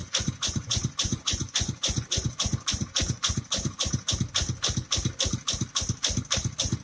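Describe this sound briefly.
Mobile rice milling machine running.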